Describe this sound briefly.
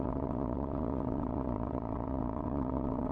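Harley-Davidson Dyna Street Bob's V-twin running at freeway speed through a Bassani Road Rage 2-into-1 exhaust.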